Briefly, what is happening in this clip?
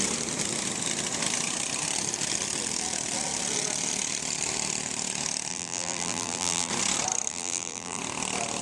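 A pack of microstock race cars running laps together, their small engines making a steady, continuous noise.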